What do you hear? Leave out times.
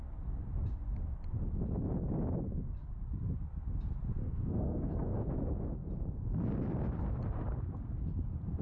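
Wind buffeting the camera microphone, a low rumble that rises and falls in gusts, with occasional light clicks.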